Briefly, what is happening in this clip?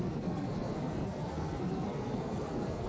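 Yamaha YFR-27 cabin boat's outboard motor running steadily at planing speed. A continuous low drone is mixed with the rush of water and wind.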